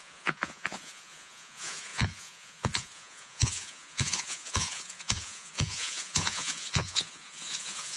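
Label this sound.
hand tool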